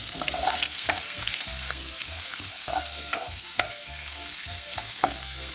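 Shrimp sizzling as they fry in olive oil and butter in a pan, with a steady hiss and repeated short clicks and scrapes of a utensil stirring them.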